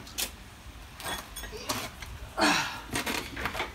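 Scattered light knocks and clicks, with a short scrape about two and a half seconds in, from pine floor battens and a bracket being handled on a van's bare metal cargo floor.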